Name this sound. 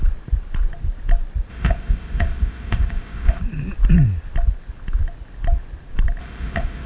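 footsteps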